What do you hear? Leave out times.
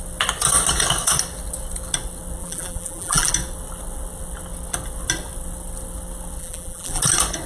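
Hands working with floral stems and a metal tool on a worktable: three short clusters of clicks and rattles over a steady low background hum.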